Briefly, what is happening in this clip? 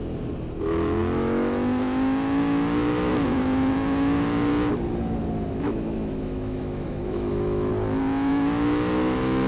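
KTM 890 SMT's LC8c parallel-twin engine under way.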